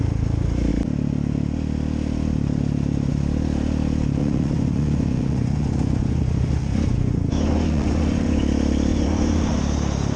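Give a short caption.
KTM 690 Enduro R's single-cylinder four-stroke engine running steadily while the bike is ridden along a gravel road.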